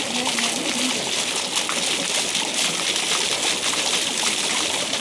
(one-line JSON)
{"title": "Leuven, Belgique - Chilren in the fountains", "date": "2018-10-13 14:20:00", "description": "Children loudly playing into the fountains.", "latitude": "50.89", "longitude": "4.70", "altitude": "17", "timezone": "Europe/Brussels"}